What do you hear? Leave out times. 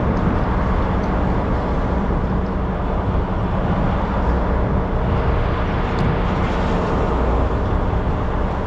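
Steady engine hum of a sportfishing boat over a constant rush of noise.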